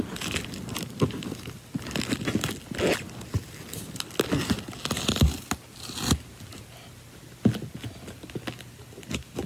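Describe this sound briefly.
Cardboard shipping box and its wrapping being pulled and pried at by hand to get it open: irregular rustles, scrapes and knocks.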